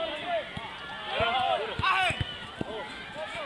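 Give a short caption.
Several players shouting and calling to one another during a futsal match, short raised voices overlapping throughout.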